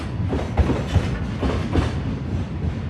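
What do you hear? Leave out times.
Freight train container wagons rolling past, their wheels knocking over rail joints in a continuous run of clacks.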